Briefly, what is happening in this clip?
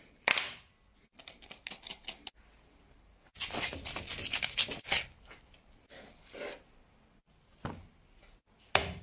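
Kitchen handling sounds: irregular clinks, taps and scrapes of a metal spoon and dishes.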